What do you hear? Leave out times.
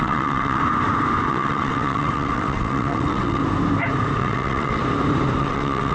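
Motorcycle riding along at steady road speed: the engine runs with a continuous high whine over road and wind rumble.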